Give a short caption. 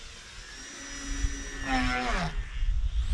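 Edge 540 RC aerobatic model plane's motor and propeller droning overhead.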